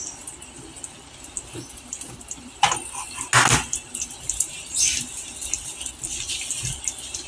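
Pumpkin pieces in coconut milk simmering in a pot, with faint bubbling and small pops. Two sharp knocks about two and a half seconds in, the second the louder.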